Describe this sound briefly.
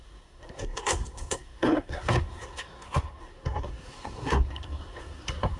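Plastic dashboard trim in a VW Crafter cab being handled and pressed into place.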